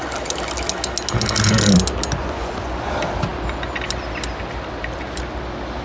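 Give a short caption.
Fishing reel clicking in quick runs while a strong salmon is played on the rod.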